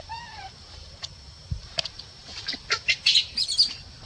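Baby macaque calling while its mother holds it down: one short squeak that rises and falls about half a second in, then a flurry of shrill squeals near the end, the loudest part. A few sharp clicks fall in between.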